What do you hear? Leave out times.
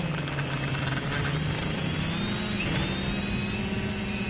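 Drone's electric motors and propellers whining steadily, the pitch wavering up and down as it manoeuvres.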